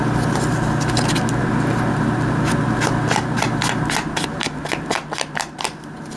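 Small ink pad dabbed against the edges of a paper scrap to distress them: a run of sharp, light taps, about three or four a second, in the second half, with paper rustling.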